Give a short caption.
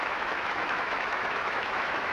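Large banquet audience applauding steadily: the even clatter of many hands clapping at once.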